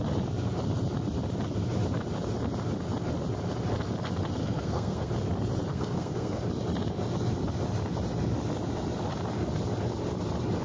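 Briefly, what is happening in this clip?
Motorboat running at speed: a steady engine drone mixed with wind buffeting the microphone and water rushing past the hull.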